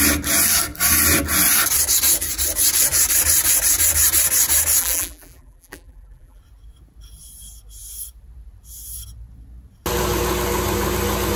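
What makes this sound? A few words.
sandpaper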